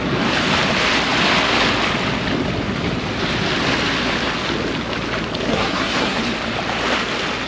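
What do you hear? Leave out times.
Seawater washing past a sailing yacht's hull on a calm sea, with wind rumbling on the microphone.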